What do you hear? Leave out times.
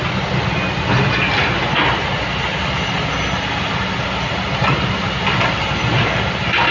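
Kobelco excavator's diesel engine running steadily, with irregular clanks and scrapes as its bucket works in rocks and gravel.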